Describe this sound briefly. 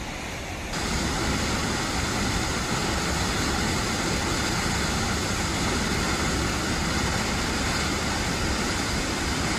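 Steady rushing roar of a waterfall, Rainbow Falls.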